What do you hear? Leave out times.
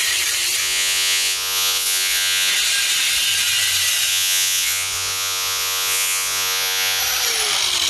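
A handheld power tool runs under load with loud high-pitched noise.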